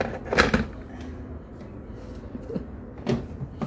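Knocks and clatter of things being handled on a kitchen counter: a quick burst of knocks about half a second in, then two more near the end as the blade lid is fitted onto a plastic personal-blender cup.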